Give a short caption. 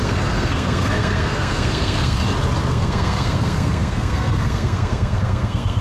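A motor vehicle engine running steadily, a low rumble.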